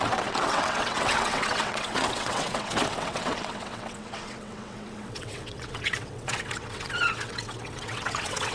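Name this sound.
water pouring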